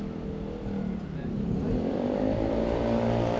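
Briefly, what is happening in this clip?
A motor vehicle pulling away in street noise.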